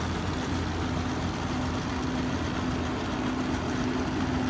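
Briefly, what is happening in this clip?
John Deere combine harvester running steadily while harvesting wheat: a constant engine drone with the hum of the cutting and threshing machinery, growing a little louder over the last part.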